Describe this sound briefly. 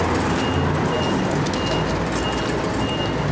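Steady low engine rumble of nearby traffic.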